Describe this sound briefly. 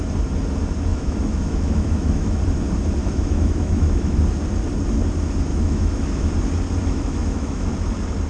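A Dacia Duster driving off-road: a steady, heavy low rumble of engine and tyres on a rough track.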